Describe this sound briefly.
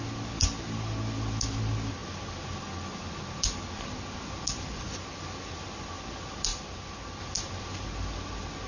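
5 mm magnet balls clicking sharply as they snap together onto a ball-built sphere.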